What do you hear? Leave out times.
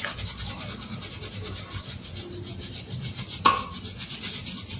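Ground rice flour being sifted through a handheld plastic mesh sieve shaken back and forth over a metal tray.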